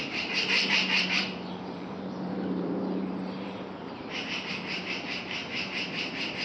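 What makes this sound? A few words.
bird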